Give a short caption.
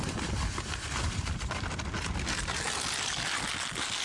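Wind rumbling on the microphone, with small clicks and handling noises.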